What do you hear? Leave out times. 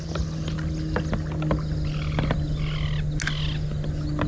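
Steady low electric hum, typical of a bass boat's trolling motor holding position, with scattered light clicks and taps from rod and reel handling.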